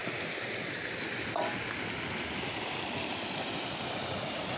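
River water running steadily over a shallow bed, a continuous rushing sound, with one short click about one and a half seconds in.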